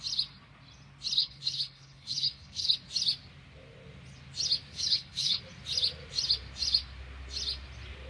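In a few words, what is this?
bird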